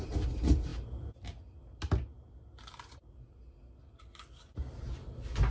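Kitchen knife cutting a red bell pepper on a plastic cutting mat: crisp crunching cuts through the pepper and a sharp knock of the blade or pepper on the board about one and a half seconds in, with more cutting near the end.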